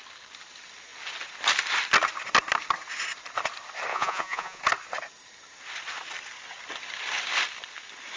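Rustling and crackling in dry leaf litter and brush, with a few sharp clicks, over a steady hiss.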